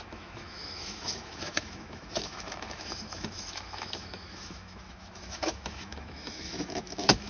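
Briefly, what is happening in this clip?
Handling noise: scattered light clicks and rustles as hands pull a speaker wire and its plastic plug connector through the dashboard speaker opening.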